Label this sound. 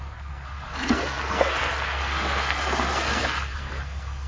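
waves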